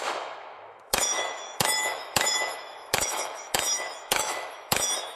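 Smith & Wesson M&P9 Compact 2.0 9mm pistol fired nine times in a steady string, about three shots every two seconds. Each shot is followed by the ringing of a steel plate target being hit.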